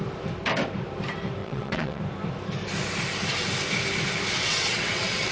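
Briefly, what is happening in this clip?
Compressed-air paint spray gun hissing as it sprays, over a steady low hum.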